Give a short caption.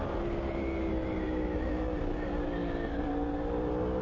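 2021 Yamaha R1's crossplane inline-four running through a loud aftermarket exhaust, under way at speed.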